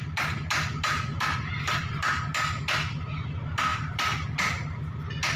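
Rapid hammer blows on the lorry's tailgate, about three a second, each with a short metallic ring, with a brief pause a little past two and a half seconds in, over a steady low hum.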